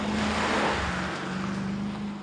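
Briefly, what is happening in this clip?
Lexus IS F's 5.0-litre V8 accelerating hard past the roadside several times. The engine note rises with each run and drops back between them.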